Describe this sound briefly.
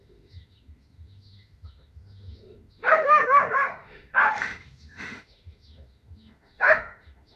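A dog barking in repeated bouts, some as single barks and some as quick runs of two or three.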